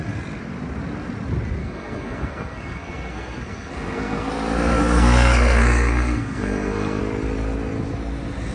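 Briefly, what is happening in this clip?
Outdoor city background noise with wind buffeting the microphone; a large motor vehicle passes close.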